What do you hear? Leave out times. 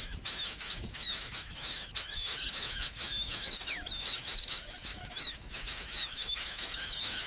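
Dense, nonstop chorus of many overlapping sooty-headed bulbuls (kutilang) chattering and squealing, a noisy, agitated-sounding bird-luring (pikat) recording.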